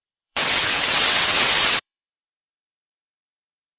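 Burst of analog TV static hiss, about a second and a half long, starting about half a second in and cutting off suddenly.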